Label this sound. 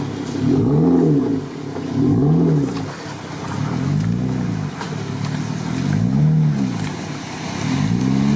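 SUV engine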